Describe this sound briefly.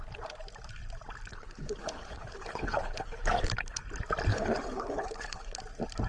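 Water gurgling, sloshing and splashing close to the microphone, irregular and full of small knocks.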